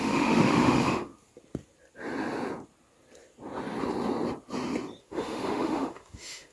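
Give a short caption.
A person blowing hard on a small campfire to fan the embers and bring a can of water to the boil: about six long, rushing breaths blown out, with short pauses to breathe in between.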